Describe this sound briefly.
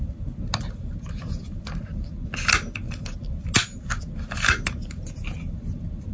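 Sharp plastic clicks and clacks from a toy crossbow being handled up close, its plastic parts knocking and its mechanism clicking.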